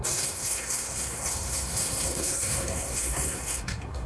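Aerosol can of black stove-and-barbecue spray paint hissing in one long burst as it is sprayed onto a grill lid, cutting off near the end.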